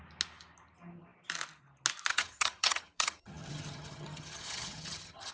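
Plastic bubble wrap around a parcel being handled: a quick run of sharp crackles and snaps in the first half, then a softer, steadier crinkling rustle as hands pull at the wrap.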